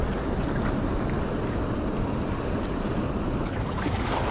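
Steady rushing outdoor noise of wind on the microphone and water washing against shore rocks.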